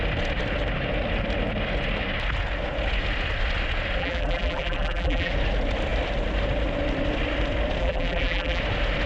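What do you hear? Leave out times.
Steady wind rush and rumble on the microphone of a mountain bike riding downhill at speed, mixed with the tyres rolling over a snowy, icy road.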